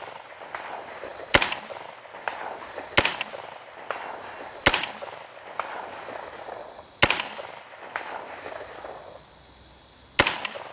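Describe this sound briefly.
Slow, aimed semi-automatic fire from a 5.56 mm M16-pattern rifle.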